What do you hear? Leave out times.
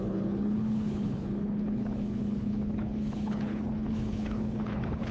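Bass boat running at speed: the outboard motor drones steadily.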